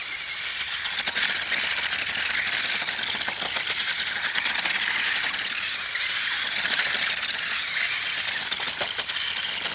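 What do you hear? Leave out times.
Electric drive motor and gears of a Spin Master All-Terrain Batmobile RC truck whirring as it drives circles in snow, the high whir swelling and easing.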